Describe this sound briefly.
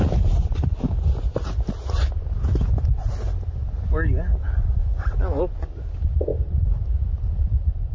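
Wind buffeting the microphone as a steady low rumble.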